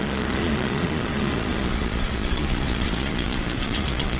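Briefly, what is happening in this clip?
John Deere compact tractor's diesel engine running steadily while it pulls a PTO-driven rotary cutter through tall grass.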